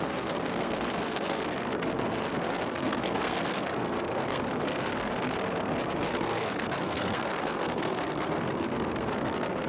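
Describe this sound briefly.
Loud, steady rush of wind and road noise from a moving vehicle, heard on the phone's microphone.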